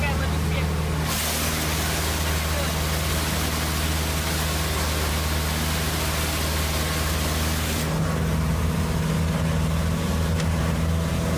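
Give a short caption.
Motorboat engine running at a steady speed while towing a water skier, a constant low drone with rushing wind and water noise over it at times.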